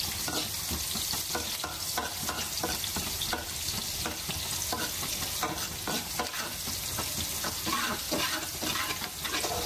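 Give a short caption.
Chopped onion and garlic sizzling in hot oil in a non-stick wok, with a metal spatula stirring and scraping against the pan in many short strokes.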